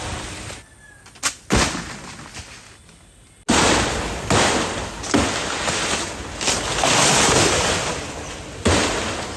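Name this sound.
chopping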